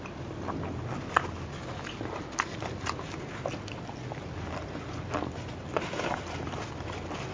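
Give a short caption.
Two people chewing fuchka, crisp hollow puri shells each stuffed with a whole green chili, with scattered sharp crunches over soft steady chewing.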